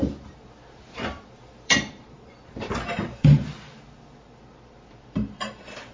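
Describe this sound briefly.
Hard floor tiles clacking and scraping against each other as they are handled and set down: a dozen or so separate knocks and clinks.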